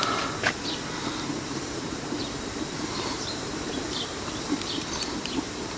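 Outdoor background of a steady low rumble with faint, scattered bird chirps. Light clicks of bamboo skewers against a wooden board, one of them about a second in.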